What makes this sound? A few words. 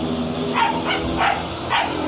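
dog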